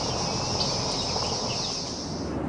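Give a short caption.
Bush ambience.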